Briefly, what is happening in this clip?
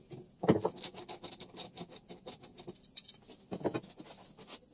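Scattered clicks, taps and clinks of a hex key and metal parts being handled as a MaxNC mini-mill's Y-axis table and stepper motor are taken apart.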